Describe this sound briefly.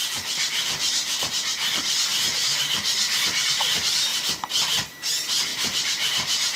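Dynamixel AX-12 servos of a hexapod robot whirring as the robot moves its legs and body, over a faint steady high whine.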